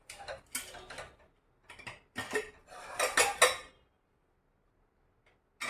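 Metal kitchen utensils and dishes clattering and scraping in several short bursts over the first four seconds, then once more near the end.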